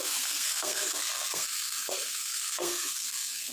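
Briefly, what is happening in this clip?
Chopped onion, tomatoes and green chillies sizzling in hot ghee in a wok just after water is poured in, while a wooden spatula stirs and knocks against the pan at irregular moments.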